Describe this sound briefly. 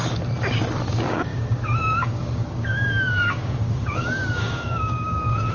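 High-pitched dog cries.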